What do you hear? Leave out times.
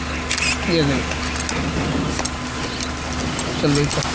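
A safari jeep's engine running at a low, steady hum as it creeps along behind the tigress.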